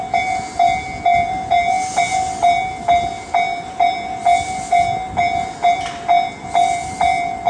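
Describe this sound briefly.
Japanese level-crossing warning bell ringing in a steady, regular pulse as the gates stay down for an approaching train.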